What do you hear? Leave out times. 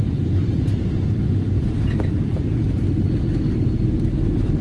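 Airliner cabin noise during landing: a steady low rumble of jet engines and airflow.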